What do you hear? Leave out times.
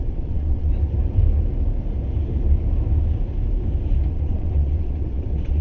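Steady low rumble of a moving passenger train running along the track, heard from inside the carriage.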